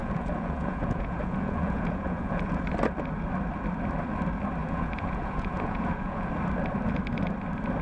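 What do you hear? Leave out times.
Wind and road noise buffeting a bike-mounted camera's microphone on a road bike.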